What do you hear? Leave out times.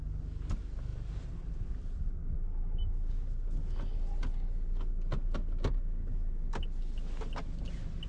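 Toyota Kijang Innova Reborn's 2.4-litre 2GD-FTV four-cylinder turbo diesel and tyre noise while driving: a steady low drone with scattered clicks and knocks.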